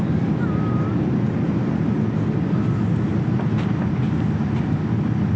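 Steady jet airliner cabin noise during the descent: a deep, even rumble of engine and airflow heard from inside the cabin.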